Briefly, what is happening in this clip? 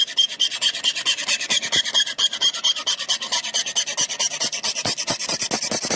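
Hacksaw cutting through a metal spoon handle clamped in a vise, in fast, even back-and-forth strokes.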